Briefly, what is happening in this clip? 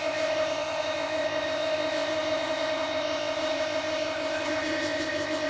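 Small electric motor of a hot-air blower running with a steady hum.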